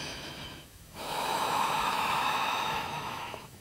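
A woman's faint breathing while holding downward-facing dog: one breath fades out just under a second in, then a longer breath runs from a little after a second until shortly before the end.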